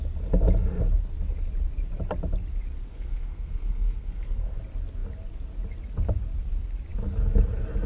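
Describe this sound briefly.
Flowing river water heard through an underwater camera.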